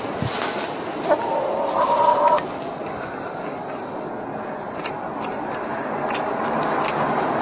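Domestic hens clucking, with one drawn-out call about a second in, over scattered light taps and a steady background hiss.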